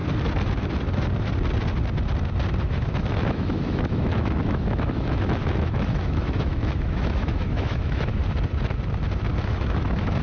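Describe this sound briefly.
Rental go-kart engine running at speed on track, heard from onboard with wind rushing over the microphone.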